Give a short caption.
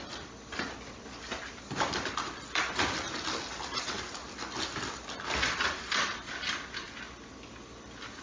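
Goods being packed into a cardboard box.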